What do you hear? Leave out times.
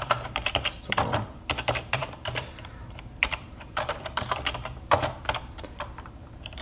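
Typing on a computer keyboard: quick runs of key clicks with short pauses between them, as a terminal command is typed out.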